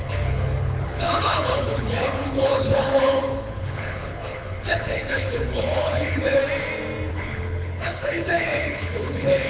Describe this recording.
event activity of the Tiananmen Square protests, A Hong Kong students are singing, Sony PCM D50 + Soundman OKM II